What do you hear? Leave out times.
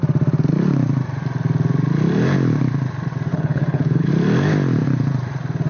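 KTM Duke 690's single-cylinder LC4 engine idling through an Akrapovic exhaust with the dB killer removed.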